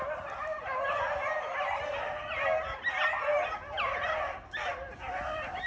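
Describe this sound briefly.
A pack of beagles baying as they run a rabbit on its scent, many voices overlapping.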